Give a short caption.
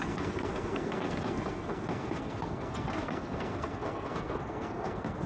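Open coaches of a 15-inch gauge miniature railway rolling past, their wheels clicking and clacking over the rail joints.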